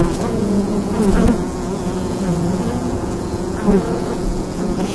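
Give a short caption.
Wild honey bee colony buzzing at the hive entrance: a dense, continuous drone of many wings.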